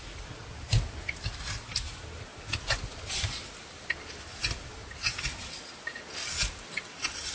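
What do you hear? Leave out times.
Mora 122 carving knife paring thin shavings from a basswood blank: an irregular run of crisp clicks and short scraping cuts, one stroke after another.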